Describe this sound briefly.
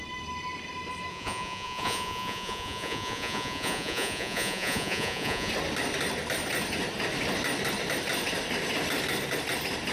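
Kawasaki R188 subway train pulling out on an elevated track.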